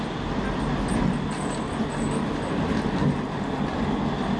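Articulated low-floor tram passing close by on street track: a steady, loud running noise of wheels on the rails, with a thin steady high tone over it.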